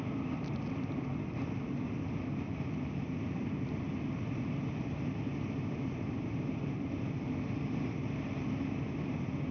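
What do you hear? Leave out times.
Steady low rumble of city rooftop background noise.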